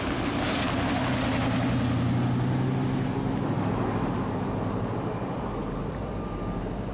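A large engine running, its rumble growing louder to about two and a half seconds in and then slowly fading, as a heavy vehicle passes.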